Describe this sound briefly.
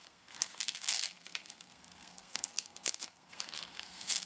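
Clear plastic protective film being peeled off a white plastic speaker cabinet and crinkled in the hands: irregular crackling and rustling, louder in bursts.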